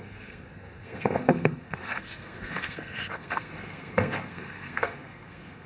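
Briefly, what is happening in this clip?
Handling noise: irregular knocks, taps and rustles as the handmade sheet models are picked up and moved and the phone shifts in the hand. The sounds come in several short clusters, with quieter stretches between them.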